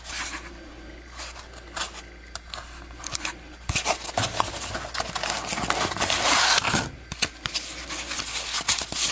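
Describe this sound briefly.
Corrugated cardboard target layers being handled and pulled apart by hand: irregular rustling, scraping and clicking of the sheets.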